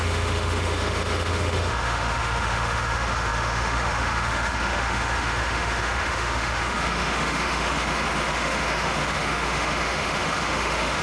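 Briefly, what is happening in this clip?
Isuzu marine turbo-diesel inboard engine, fully overhauled, running steadily at idle, heard close up in the engine compartment.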